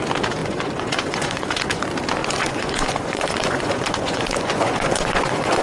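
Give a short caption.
Wood fire crackling: irregular sharp pops and snaps from burning logs over a soft hiss.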